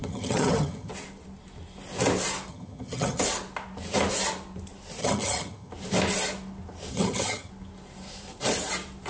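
A dull kitchen knife cutting through an orange and striking a plastic cutting board, about one cut a second, the loudest about half a second in.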